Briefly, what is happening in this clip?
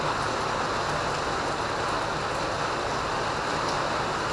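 Rain falling steadily: a continuous, even hiss that does not let up.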